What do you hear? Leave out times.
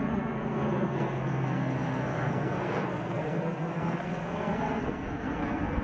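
ATR 72-500 twin turboprop airliner flying low overhead on landing approach.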